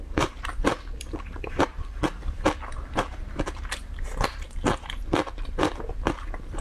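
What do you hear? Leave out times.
Close-miked chewing of mianpi (wide cold wheat noodles) mixed with cucumber and carrot strips: a dense, continuous run of quick wet mouth clicks and smacks.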